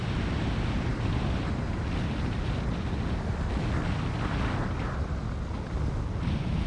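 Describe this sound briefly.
BMW car being driven on a track: the engine drones and rises and falls in pitch as the car speeds up and slows, under heavy rushing wind and tyre noise.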